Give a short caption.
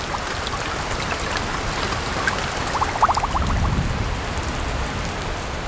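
Steady rain pouring down.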